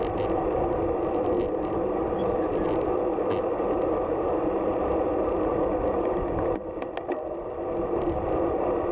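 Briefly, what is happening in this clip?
Riding noise of a bicycle: a steady hum with gusty low wind rumble, and a few sharp clicks and clatters.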